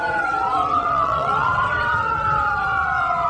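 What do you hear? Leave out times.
Two or more vehicle sirens wailing together out of step, each rising quickly and falling slowly in a repeating cycle, over a steady low rumble.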